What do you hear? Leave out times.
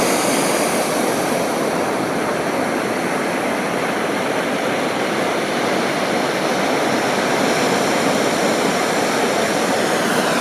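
Surf breaking steadily on a sandy beach, a continuous rushing wash of waves.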